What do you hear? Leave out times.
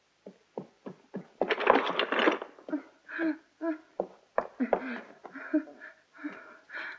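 A woman gasping and wheezing for breath in short, strained, voiced gasps one after another, as if choking.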